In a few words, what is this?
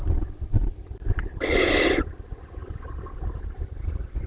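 barn owl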